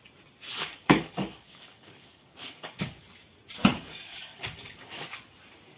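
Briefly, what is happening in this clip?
Cloth mats and a paper sheet handled over a metal bowl of dough as it is covered: soft rustling and crinkling, broken by a few sharp knocks and thumps.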